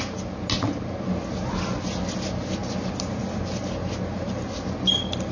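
A few clicks and crackles of a white packet being handled in the first second, then faint steady room tone, with one short high chirp about five seconds in.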